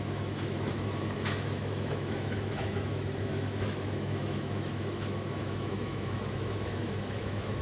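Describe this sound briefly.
Occasional clinks and knocks of non-stick pans, glass lids and plates shifting in an open dishwasher's racks, over a steady low hum.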